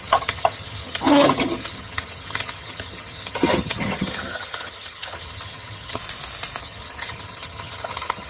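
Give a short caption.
Oil sizzling under pieces of boiled bamboo shoot in a nonstick frying pan, with frequent clicks and scrapes of metal tongs turning them against the pan.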